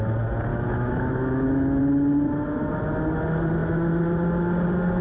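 Racing kart engine at full throttle, heard onboard, its pitch climbing steadily along the straight, dipping briefly about two seconds in, then holding steady at high revs.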